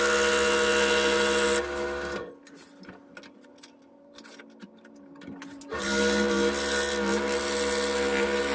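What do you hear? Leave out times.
Scroll saw running and cutting thin plywood: a steady motor hum with the blade's rasp through the wood.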